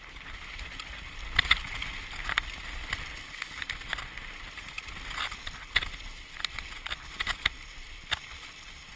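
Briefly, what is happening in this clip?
Mountain bike ridden fast down a rough dirt forest trail: tyres rolling over dirt and roots.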